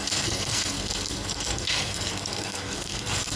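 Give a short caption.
Potato-and-poha tikkis sizzling in a thin film of oil on a hot iron tawa.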